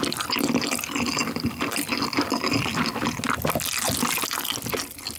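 Close-miked chewing of a mouthful of Bibigo king dumpling: a dense run of small wet clicks and smacks that dies down just before the end.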